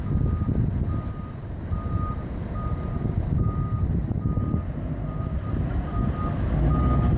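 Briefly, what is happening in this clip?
Fire engine backing up: its reversing alarm beeps at an even pace over the steady rumble of its diesel engine.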